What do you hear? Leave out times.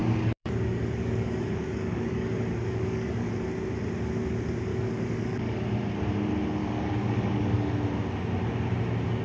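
Steady road traffic noise from a multi-lane highway, with a low, even hum running under it.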